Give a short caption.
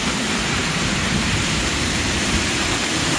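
Selvallafoss waterfall's falling water, a steady rushing noise that grows louder, with wind buffeting the microphone.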